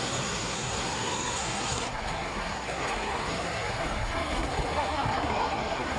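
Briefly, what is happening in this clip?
Steady rushing noise of a parked Boeing 777-200 with its auxiliary power unit running.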